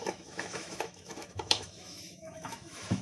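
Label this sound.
kitchen handling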